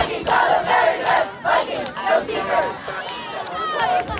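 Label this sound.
cheerleaders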